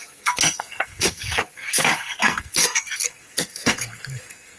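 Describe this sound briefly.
Hand tools, hoes and a steel bar, striking hard-packed earth around a bogged truck's wheels.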